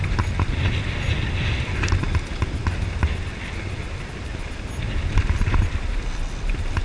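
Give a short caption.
Mountain bike riding down a dry dirt trail, heard from a camera mounted on the rider or bike: a low rumble of tyres on dirt, with scattered clicks and rattles from the bike jolting over bumps.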